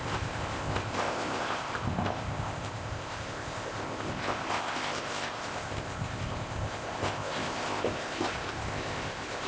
Heraklion Yacht Port, pier leading to the old armory - waves
waves blasting on huge rocks